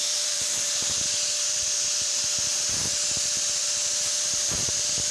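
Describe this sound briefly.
Angle grinder with a flap disc running steadily: a constant motor whine with a strong high hiss.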